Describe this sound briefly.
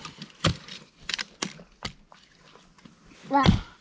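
Old Plumb axe chopping into a fallen log.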